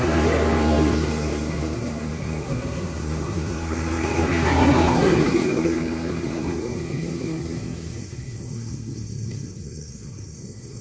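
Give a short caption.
Motor vehicles passing by on a road.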